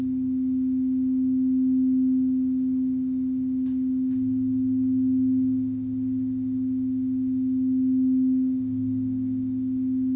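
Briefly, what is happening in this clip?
A singing bowl rubbed around its rim with a mallet, giving one steady, nearly pure low tone that pulses slowly in loudness.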